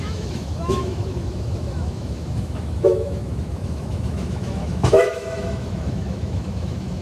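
A 22-65 Keck-Gonnerman steam traction engine working under load on a dynamometer, giving a steady low rumble from its exhaust and running gear. Two short steam-whistle toots sound about two and a half seconds in and again, louder, about five seconds in.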